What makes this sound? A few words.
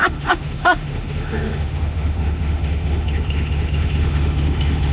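car engine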